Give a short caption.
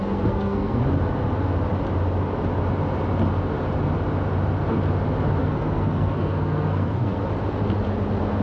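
Car driving through slush on a snow-covered highway, heard from inside the cabin.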